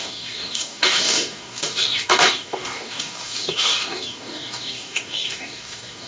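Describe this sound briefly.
Metal forks and spoons clinking and scraping on ceramic plates while two people eat noodles, in scattered short clicks with a few sharper knocks.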